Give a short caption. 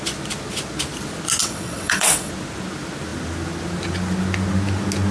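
Toothpick scraping pressed powder and sharp plastic clicks and taps from handling makeup compacts.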